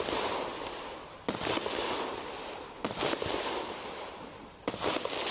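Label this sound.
fireworks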